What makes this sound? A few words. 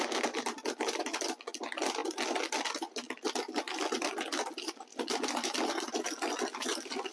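blender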